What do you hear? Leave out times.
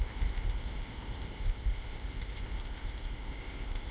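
Wind buffeting an action camera's microphone in uneven low gusts, with surf washing onto the beach behind it. Two sharp clicks come late on.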